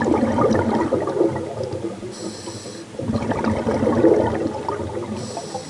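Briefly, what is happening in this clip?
Scuba diver breathing through a regulator underwater.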